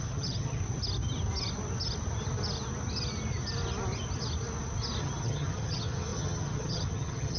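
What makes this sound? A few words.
honey bee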